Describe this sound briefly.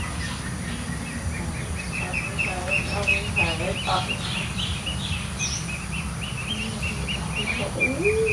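Outdoor ambience: a high, rapidly pulsing chirping that goes on in long runs with short breaks, over a steady low rumble, with a few brief low gliding calls.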